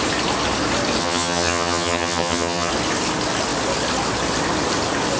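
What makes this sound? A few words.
background noise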